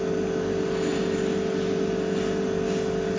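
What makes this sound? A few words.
hum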